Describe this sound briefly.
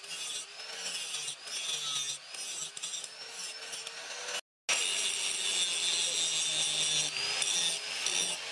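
Angle grinder with a sanding disc grinding the edge of a steel axe head cut from a plough disc. Its whine wavers up and down as the disc is pressed on and eased off.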